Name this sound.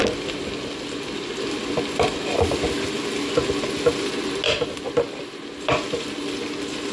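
tongs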